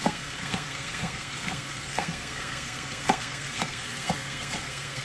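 Chef's knife chopping bell pepper on a plastic cutting board: about ten short, irregular knocks, roughly two a second, the loudest about three seconds in. Beneath them a steady low hum and the faint sizzle of food frying in the pot.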